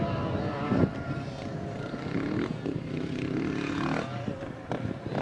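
Alfa Romeo Alfasud's flat-four engine revving up and down as the car is driven hard over rough dirt, with several sharp knocks from the car over the bumps.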